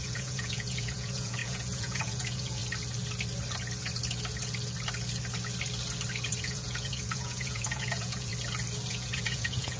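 Aquarium water trickling and dripping steadily, with many small splashes over a steady low pump hum.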